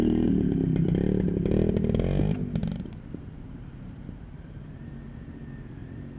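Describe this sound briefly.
A trials motorcycle engine revving and blipping up and down as the bike is ridden over rocks.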